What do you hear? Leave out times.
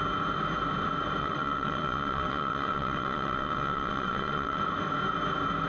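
Aero L-29 Delfin's Motorlet M-701 turbojet running at a steady setting with a constant whine, the aircraft held stationary on the runway.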